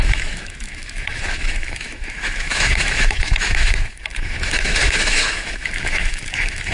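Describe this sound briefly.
Skis sliding through fresh snow: a hiss that swells and fades again and again, with sharp scrapes and clatters scattered through it.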